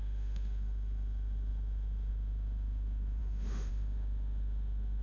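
Pickup truck engine idling steadily, a low hum heard from inside the cab, with a brief rustle about three and a half seconds in.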